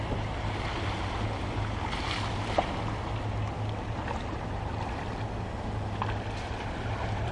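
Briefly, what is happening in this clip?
Subaru Forester e-Boxer SUVs driving slowly through a muddy puddle, tyres sloshing and splashing through the water over a steady low rumble.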